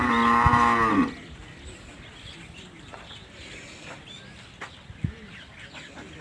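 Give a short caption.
Cattle mooing.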